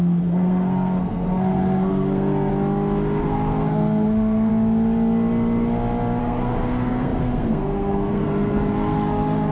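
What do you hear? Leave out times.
Race car engine under load, its pitch climbing steadily through the gears.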